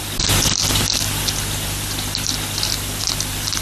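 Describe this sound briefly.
Hedgehog feeding at a food tray.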